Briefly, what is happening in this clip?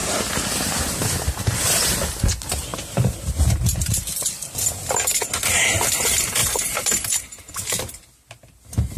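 Rustling, knocks and jangling keys as someone gets into a car's driver's seat with the engine off, ending with a few quieter clicks.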